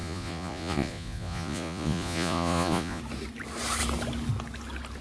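Boat's outboard motor running steadily at trolling speed, a low hum with a faint steady tone above it, broken by a few light knocks.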